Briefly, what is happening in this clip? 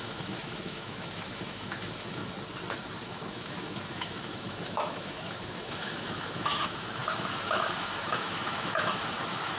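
Meatballs sizzling steadily in a frying pan.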